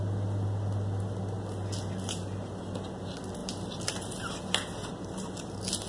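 Light tableware handling at a breakfast table: a few scattered clicks and taps as a hand works at food on paper plates, over a steady low hum.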